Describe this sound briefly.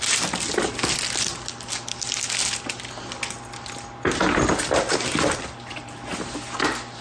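Louis Vuitton Horizon 55 rolling suitcase being handled, closed and stood up: irregular knocks, clicks and small clinks with rustling.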